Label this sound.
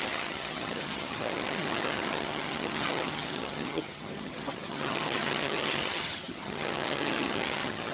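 wind and waves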